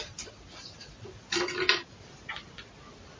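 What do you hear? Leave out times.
Scattered light clicks and knocks of tools and fabric being handled on a tailoring table.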